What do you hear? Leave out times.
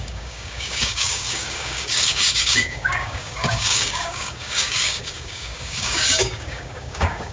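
Metal pizza peel scraping across the stone floor of a Gozney Dome pizza oven as it is worked under a pizza to turn it, in several separate scrapes.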